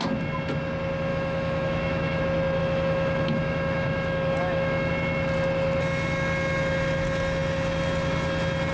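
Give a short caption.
M270 MLRS launcher's diesel engine running steadily with a constant whine over it while its hoist lifts a rocket pod container.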